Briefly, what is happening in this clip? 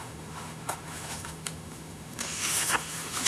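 A page of a hardcover picture book being turned.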